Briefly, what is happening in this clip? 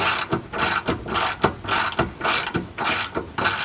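Ratchet wrench worked back and forth on a bolt.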